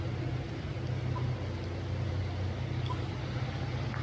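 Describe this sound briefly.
Wet city street ambience in rain: a steady low hum of traffic and engines under an even rain hiss.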